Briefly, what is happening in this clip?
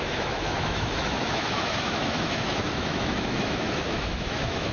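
Small ocean waves breaking and washing up a sandy shore, a steady loud rush of surf, with wind buffeting the microphone.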